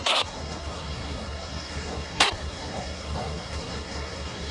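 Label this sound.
steam locomotive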